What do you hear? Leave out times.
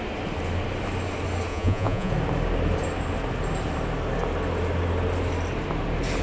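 A boat's engine running at the pier with a steady low rumble.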